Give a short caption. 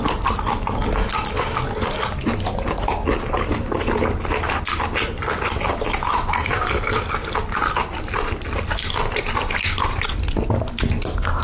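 Close-miked eating of malatang.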